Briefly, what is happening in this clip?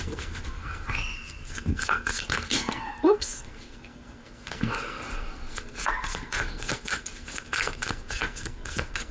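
Tarot deck being shuffled by hand.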